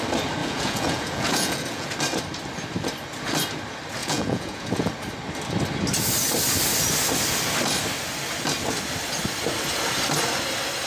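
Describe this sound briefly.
Vintage railway passenger coaches rolling slowly past on jointed track, their wheels clicking in pairs over the rail joints.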